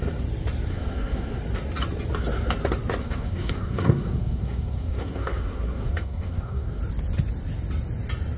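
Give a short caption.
Wood fire crackling in a Bushbox XL metal box stove, with irregular sharp pops and clicks.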